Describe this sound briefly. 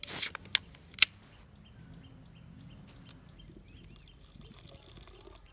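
Aluminium beer can being opened.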